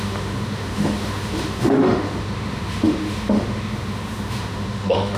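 A few short knocks on a table over a low steady hum, the loudest about two seconds in, as a plated burger is set down in front of a diner.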